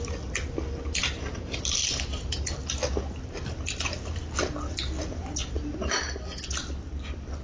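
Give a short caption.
People chewing and crunching crisp snack food, spicy chatpate and fried onion pakoda, close to the microphone: many short, crisp crunches at an irregular pace. A steady low hum lies underneath.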